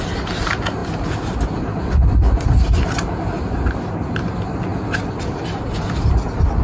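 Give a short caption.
A plastic manual toy BB gun being handled: dull knocks and rubbing of its plastic body, and about four sharp, separate clicks.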